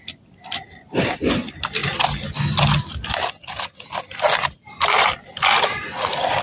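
Loose gravel crunching and scraping as a plastic toy excavator bucket is pushed by hand into the stones, in short irregular crunches that come thicker from about a second in.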